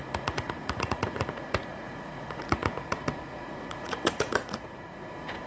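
Sharp plastic clicks and taps in quick irregular clusters as the snap-together plastic dish reflector of a Ubiquiti LiteBeam AC Gen2 antenna is handled, the loudest cluster about four seconds in, over a faint steady hum.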